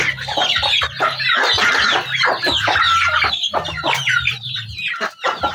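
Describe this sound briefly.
A flock of chickens clucking while they peck at feed, with many short sharp taps.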